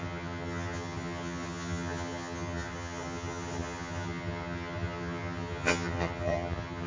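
Dry-roasted coriander seeds rustling and hissing as they are stirred in a steel kadai and then poured out into a cloth-lined steel vessel; the pouring stops about four seconds in. A single sharp clank of metal follows about five and a half seconds in, over a steady low hum.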